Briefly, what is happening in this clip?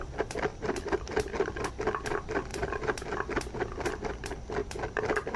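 Canned green peas boiling in a pan on a gas stove.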